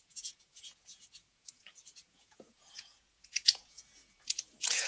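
Felt-tip marker writing on paper: faint, scattered short scratches and ticks, with a brief soft rush of noise near the end.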